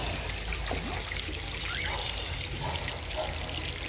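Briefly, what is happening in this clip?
Water trickling and pouring steadily into a pond, a continuous even splashing hiss.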